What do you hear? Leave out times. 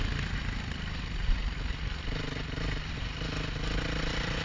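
Dirt bike engine running steadily under way across bumpy grassland, heard on board the bike.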